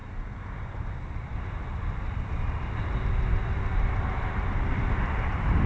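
Wind buffeting the microphone in low gusty rumbles under a steady rushing hiss that slowly grows louder.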